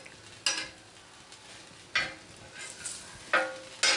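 Steel spatula scraping and tapping on a tawa about four times as eggplant slices are moved and pressed, over a faint sizzle of the slices shallow-frying in a little oil.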